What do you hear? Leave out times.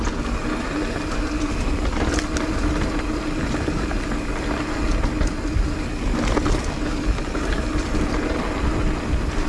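Mountain bike rolling fast down a dirt singletrack: tyres running over dirt, leaves and roots, with the chain and frame rattling and scattered sharp clacks, under wind buffeting the camera microphone.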